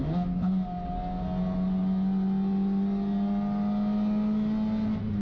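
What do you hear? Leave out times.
Opel race car's engine heard from inside the cockpit, revving hard and climbing in pitch.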